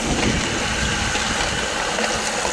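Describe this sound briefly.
Mountain bike riding down a dirt trail: wind on the microphone with the rumble of the tyres and the bike rattling, and scattered knocks over rough ground.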